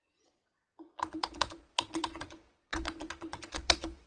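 Typing on a computer keyboard: two quick runs of keystrokes, the first starting about a second in, with a short pause between them.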